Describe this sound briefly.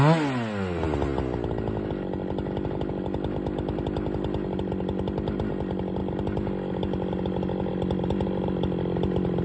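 Husqvarna 395XP two-stroke chainsaw running at full throttle as it rips through a log in an Alaskan chainsaw mill.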